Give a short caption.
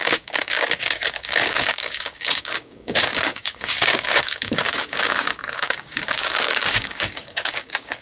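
A clear plastic cellophane-type bag crinkling and crackling in irregular bursts as it is folded and pressed flat around a paper craft piece.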